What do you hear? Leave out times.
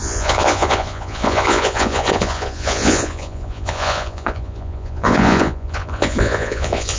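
Plastic and foil card packaging crinkling and tearing in short bursts, with cards clicking against each other in between.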